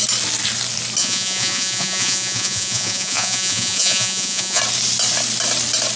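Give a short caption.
Shrimp and diced carrots sizzling in oil in a stainless steel wok, over a steady low hum.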